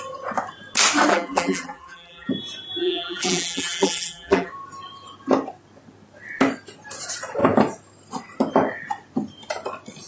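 Irregular small metal clicks and clinks of a screwdriver working the wire terminals on an electric geyser's cut-out and thermostat, with two sharper knocks about one and three and a half seconds in.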